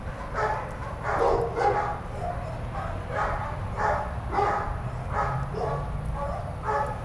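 A dog barking over and over, about a dozen short barks at an uneven pace, over a low steady rumble.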